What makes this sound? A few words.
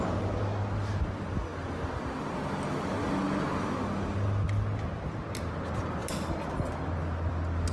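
hand tools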